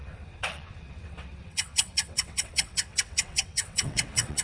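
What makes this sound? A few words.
clock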